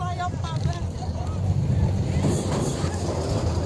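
Roller coaster ride heard from on board: a loud, steady rumble of wind buffeting the microphone and the train running along the track, with a rush of noise that swells about two and a half seconds in.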